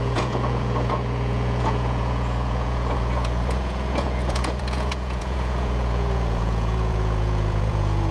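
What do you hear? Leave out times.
Takeuchi TB235 mini excavator's diesel engine running hard.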